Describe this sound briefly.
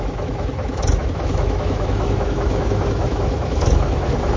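Tractor diesel engines running under heavy load.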